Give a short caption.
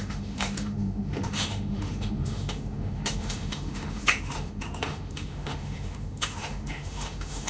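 Close-up eating sounds: chewing raw shrimp laab and fresh vegetables, with many short scattered clicks and crunches over a steady low hum.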